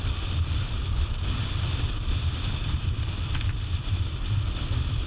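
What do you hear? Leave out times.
Steady wind rush over the microphone of a motorcycle under way at road speed, with a constant low rumble underneath.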